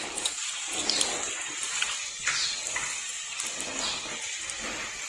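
Chopped nopales tipped from a basin into hot oil and onion in a clay pot, sizzling as they hit the oil: a steady rushing hiss with short, sharper sounds about once a second.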